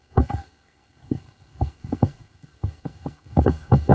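Snatches of people's voices in short bursts cut off by dead gaps, growing busier near the end.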